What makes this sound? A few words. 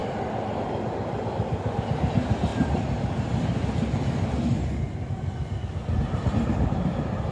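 freight train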